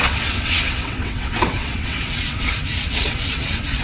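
A disinfectant wipe rubbing across the plastic casing of a peritoneal dialysis cycler: a series of faint, brushing wiping strokes.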